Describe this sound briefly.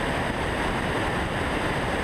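Car pulling away and accelerating.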